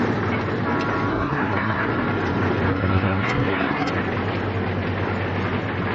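Steady rumble and rattle of a moving passenger train, heard from inside a carriage corridor, with a few faint clicks. A faint thin whine comes in about half a second in and fades a second or so later.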